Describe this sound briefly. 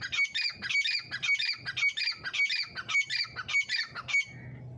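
Grey francolin (teetar) calling.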